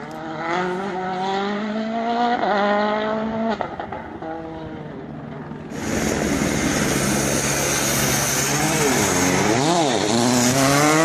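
A rally car's engine climbs through the gears in the distance, its revs rising in steps. About halfway through, a Volkswagen Polo R WRC's turbocharged four-cylinder is heard close by, over a loud rush of noise: its revs drop and swoop back up sharply, then climb again as it accelerates away.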